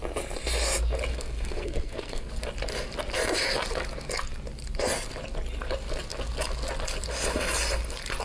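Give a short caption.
Close-miked eating of a chili-coated whole chicken: wet chewing and biting with mouth clicks, coming in short louder bursts several times, along with the soft sound of gloved hands pulling the meat apart.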